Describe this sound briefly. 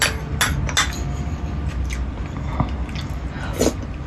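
Metal spoon clinking and scraping against a small ceramic ramekin while yogurt is scooped out.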